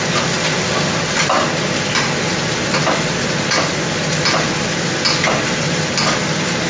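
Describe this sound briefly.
Food sizzling steadily in a stainless steel frying pan over a gas flame, with scattered sharp clicks and taps through the first two-thirds.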